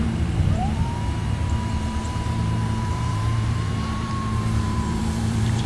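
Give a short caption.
A scratch-built RC plane's motor and propeller whining overhead.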